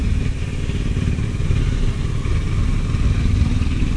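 Motorcycle engine running steadily while riding along, a low even rumble.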